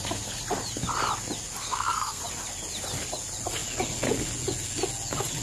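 Chickens clucking faintly, a few short soft calls scattered through, over a steady high-pitched whine.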